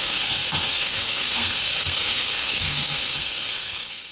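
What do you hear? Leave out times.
Chopped onion and tomato sizzling in oil in a nonstick frying pan, with a spatula scraping and knocking against the pan now and then as they are stirred.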